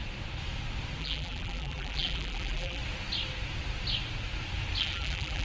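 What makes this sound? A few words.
bird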